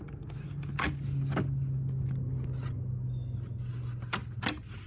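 A few sharp clicks and knocks, the loudest about a second in, as a window side jamb is pried and worked loose with a screwdriver. They sit over a steady low hum.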